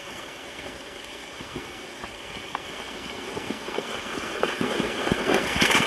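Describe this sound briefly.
Electric off-road golf cart driving along a rough trail, with scattered knocks from the ground under its wheels.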